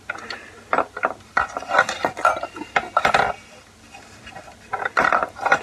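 A run of small hard clicks and clatters, like small objects being handled and knocked together close to the microphone, in two bursts with a pause of a second or so in the middle.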